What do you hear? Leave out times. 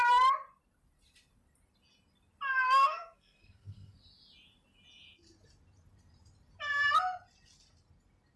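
A cat meowing.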